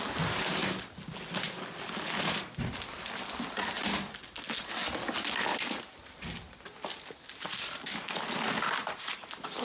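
Folded inflatable kayak hull of coated fabric being unrolled on concrete: irregular rustling with a few soft thumps as the folded sections flop open, and some footsteps.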